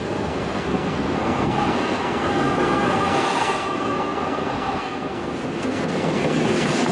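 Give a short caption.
Double-stack intermodal freight cars rolling past, a loud steady rumble of steel wheels with clickety-clack over the rail joints.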